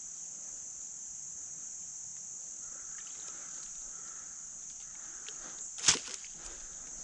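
Steady, high-pitched chorus of insects, with one sharp click about six seconds in; the insect sound cuts off abruptly near the end.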